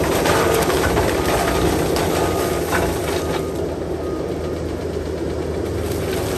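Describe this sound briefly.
Bobcat compact track loader's diesel engine running under load while its Angry Chipmunk disc mulcher head spins and grinds through brush and saplings.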